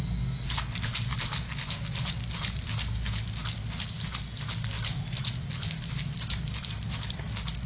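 Oiled boiled noodles being tossed by hand in a stainless steel colander: a quick, irregular run of small sticky clicks that starts about half a second in, over a steady low hum.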